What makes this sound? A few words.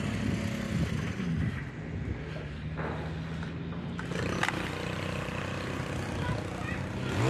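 garden power tool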